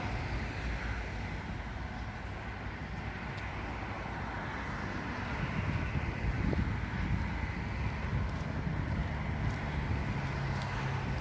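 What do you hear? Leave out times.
Steady road-traffic rumble from passing vehicles.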